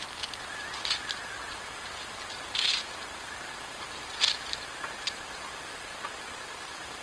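Bowerbirds at their bower making a scatter of short, harsh rasps and clicks. The loudest comes about two and a half seconds in and another about a second and a half later.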